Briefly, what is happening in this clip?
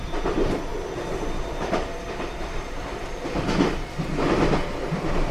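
Running sound heard aboard a 521 series electric multiple unit with Toshiba IGBT inverter drive: a steady low rumble with irregular clatter of wheels over the track and faint thin steady tones above it.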